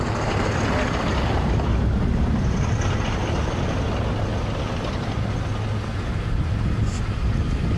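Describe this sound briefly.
A motor vehicle's engine running steadily: a constant low hum with a rush of noise over it.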